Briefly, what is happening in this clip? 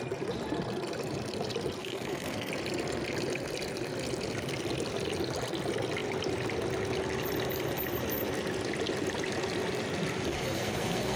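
Fountain water pouring and splashing steadily.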